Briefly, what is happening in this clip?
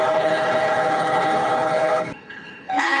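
Diesel locomotive horns in a run of separate cuts.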